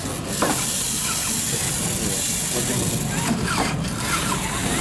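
A steady, loud hiss that starts suddenly about half a second in and holds evenly, with faint voices behind it.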